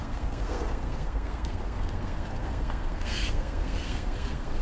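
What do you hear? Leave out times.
Steady rumble and hiss of a bicycle being ridden along a rough, muddy dirt path: tyre noise and wind on the microphone.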